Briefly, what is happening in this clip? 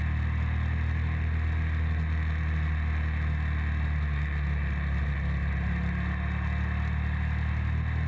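Motorcycle running at road speed, heard through a vehicle-mounted camera as a loud, steady low rumble, with small rises and falls in engine pitch.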